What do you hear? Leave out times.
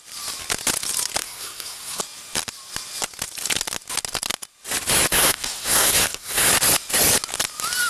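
Wooden parts of a bolted pallet-wood arm knocking, clattering and scraping as they are handled and set on a steel saw table, in irregular bursts of clicks and rubbing.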